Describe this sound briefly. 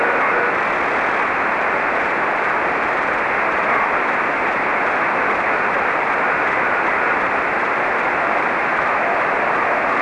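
Yaesu FT-897 receiver in SSB mode, tuned to the FO-29 satellite's 70 cm downlink through a home-built quadrifilar helix antenna: steady static hiss, cut off sharply above the narrow voice band of the receiver's filter.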